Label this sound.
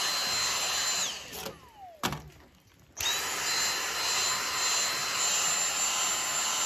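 vacuum cleaner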